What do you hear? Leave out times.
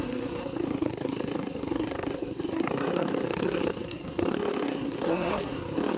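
The dirt bike's engine, heard from on board, revving and easing off again and again with the throttle, its pitch rising and falling.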